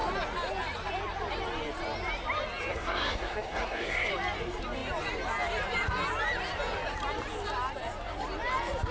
Bristol, City of Bristol, UK - Last Day Of School Term.
Children in park after the last day of the summer term. Recorded on Marantz 660 with two Rode condeser mics.